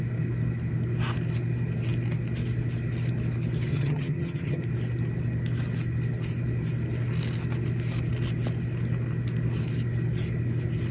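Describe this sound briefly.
Knitting needles clicking and tapping faintly against each other, with light scratchy rubbing of yarn as stitches are purled, over a steady low hum.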